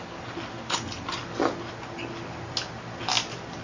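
Close-up chewing of fried fish fillet dipped in tartar sauce, with a few sharp, wet mouth smacks about a second apart.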